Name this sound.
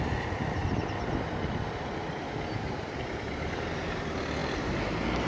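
outdoor ambience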